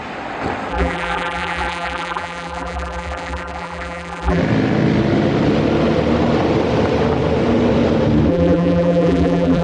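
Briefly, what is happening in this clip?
Lamborghini Huracán Spyder's V10 engine accelerating hard along the street.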